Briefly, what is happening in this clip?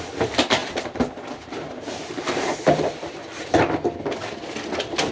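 Cardboard packaging being worked off a shrink-wrapped glass aquarium: irregular bursts of cardboard scraping, rubbing and sliding, with occasional sharp knocks.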